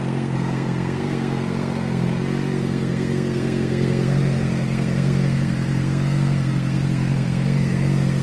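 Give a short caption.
2006 Suzuki GSX-R600's inline four-cylinder engine idling steadily, with no revving.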